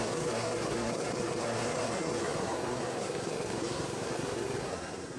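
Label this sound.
lawn mower engine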